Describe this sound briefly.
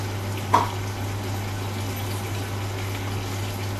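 Mussels simmering in a little water in a frying pan: a faint steady bubbling hiss under a constant low hum.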